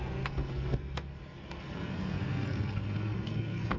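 Car engine running with a steady low hum, heard from inside the cabin, with a few knocks of the camera being handled, the loudest a little after three and a half seconds in.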